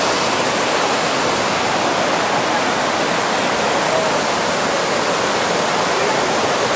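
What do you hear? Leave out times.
Small waterfall pouring into a rocky mountain-stream pool, a steady rush of falling and running water.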